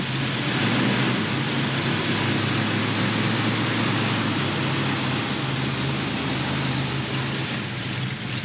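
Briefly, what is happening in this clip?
Ford 289 High Performance V8 of a 1965 Mustang GT350H idling steadily just after a cold start.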